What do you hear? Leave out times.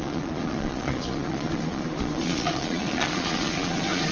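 Blended chile sauce being poured from a blender jar through a mesh strainer into a stockpot of hot broth.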